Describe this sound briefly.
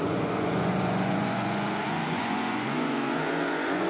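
Supercharged engine of a super modified two-wheel-drive pulling truck at full throttle during a pull.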